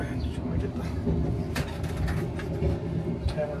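Passenger train running, heard from inside a carriage: a steady low rumble, with one sharp click a little under halfway through and a few smaller knocks after it.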